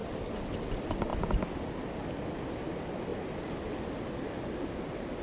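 Fast river water rushing over a rocky riffle, a steady noise, with a short run of small clicks and knocks about a second in.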